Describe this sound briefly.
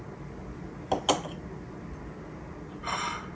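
Ceramic cup, saucer and a glass teapot being set down on a marble countertop.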